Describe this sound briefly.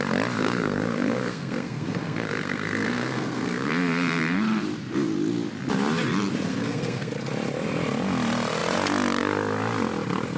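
Enduro dirt bike engines revving hard and easing off as riders power their rear wheels through deep mud, one bike after another, the engine pitch climbing and dropping again and again.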